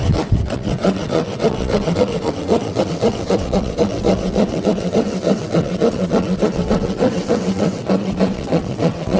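Fine-bladed hand saw (drywall jab saw) cutting through gypsum plasterboard: a steady run of short, quick back-and-forth sawing strokes.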